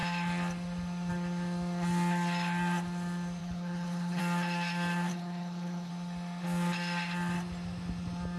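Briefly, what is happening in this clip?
Mini CNC engraving machine's spindle motor running with a steady hum.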